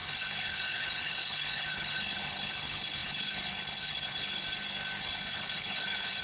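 Cordless impact wrench running steadily, hammering on a 1-1/16-inch socket to back off an outboard's brass propeller nut.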